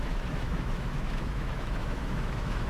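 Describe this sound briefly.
Car driving on a wet expressway in the rain: a steady, unbroken low rumble of road and tyre noise with a hiss above it.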